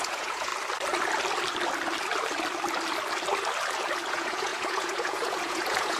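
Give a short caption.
Shallow stream water running over stones.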